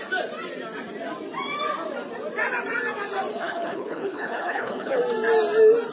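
Several people talking over one another in a low chatter of voices, with one voice getting louder near the end.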